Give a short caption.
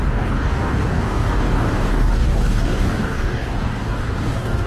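Street traffic running along a brick-paved city road.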